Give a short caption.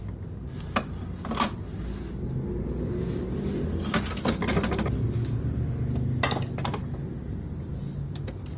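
Keurig single-serve coffee maker.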